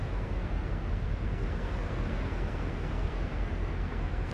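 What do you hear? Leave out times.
Steady, even rushing noise, like surf or wind, with no tone or rhythm in it.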